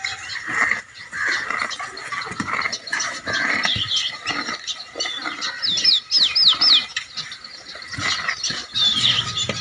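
Small birds chirping in a farmyard, with a quick run of about five high, falling chirps a little after the middle, over scattered soft rustles and knocks.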